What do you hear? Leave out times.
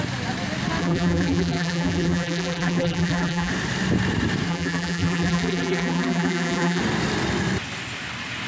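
Indistinct voices talking over the steady running of a water tanker truck's engine.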